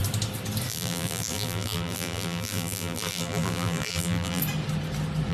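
Scattered light clicks and ticks, the sharpest about three and a half seconds in, over a faint low hum.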